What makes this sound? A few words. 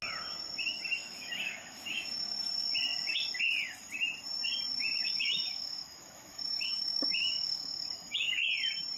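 insects and birds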